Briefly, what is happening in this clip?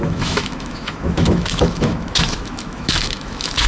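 Footsteps crunching and scuffing on a roof covered with gritty roofing felt, with irregular knocks and rustles as a plastic bucket of roof coating is carried and put down.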